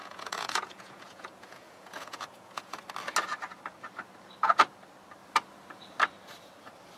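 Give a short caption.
Irregular light clicks and rattles of small hard parts being handled as a cargo-net cassette is fitted and tensioned, some clicks sharper than others.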